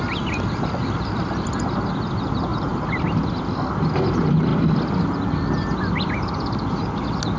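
Outdoor riverbed ambience: a steady low background noise with scattered short, high chirps of small birds. A brief, louder low-pitched sound comes about halfway through.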